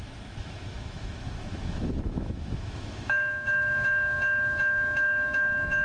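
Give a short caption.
Wind and a low rumble of an approaching freight train.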